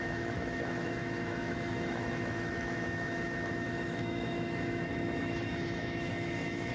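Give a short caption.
Mil Mi-8 twin-turboshaft helicopter in flight, heard from on board: steady rotor and engine noise with a constant whine running through it.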